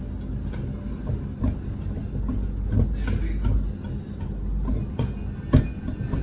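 Hand wire whisk beating a mixture in a bowl, its wires clicking and tapping against the bowl at an uneven pace, with one sharper tap near the end.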